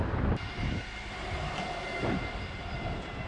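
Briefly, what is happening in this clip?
Wind rushing over a bike-mounted camera's microphone, mixed with tyre and city traffic noise as a bicycle rides along the street.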